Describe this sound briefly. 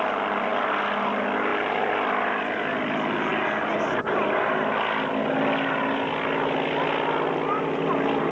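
Twin-engine Aero Commander flying overhead: a steady engine-and-propeller drone whose pitch drifts slowly up and down as the plane banks and moves across the sky.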